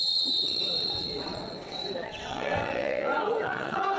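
A referee's whistle blown once in a large sports hall: a loud, steady, shrill blast lasting about a second and a half, followed by players' and spectators' voices echoing in the hall.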